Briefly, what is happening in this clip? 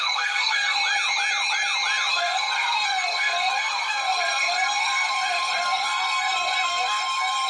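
Several NOAA weather radios sound their alert alarms at once for an incoming marine warning. A brief steady beep comes first.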